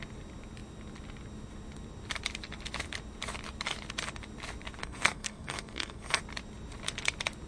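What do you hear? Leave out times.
Plastic 3x3 Rubik's Cube being turned quickly by hand: quick, irregular clicking and clacking of the layers.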